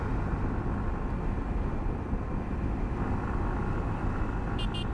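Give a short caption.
Yamaha MT-15's 155 cc single-cylinder engine running at steady cruising speed, with wind rush on the microphone.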